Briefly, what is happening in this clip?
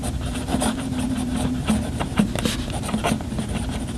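Sheaffer Touchdown fountain pen's Triumph nib scratching softly across paper as a sentence is written, in a run of short, faint strokes. The nib's tines are slightly misaligned, giving a little scratchiness.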